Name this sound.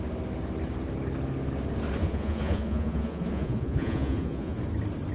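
bus engine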